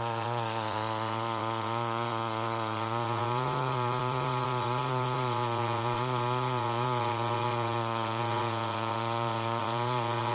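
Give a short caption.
A 62cc two-stroke Salem Master 6220G chainsaw cuts through a large log with its 20-inch bar fully buried. The engine holds a steady, labouring pitch under load that wavers a little.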